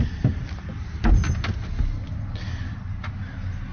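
A few light knocks and one sharp thump about a second in, over a steady low rumble: handling noise as a boat's engine-compartment access hatch is opened and reached into.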